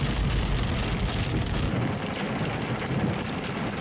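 Heavy fall of small hail mixed with rain drumming on a car's roof and windscreen, heard from inside the car as a dense, steady patter of fine impacts over a low rumble.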